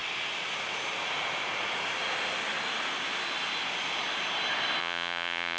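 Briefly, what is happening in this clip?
Jet engines of a Boeing 757-200 on landing approach with gear down, growing steadily louder as the airliner nears, a rushing roar with a steady high whine on top.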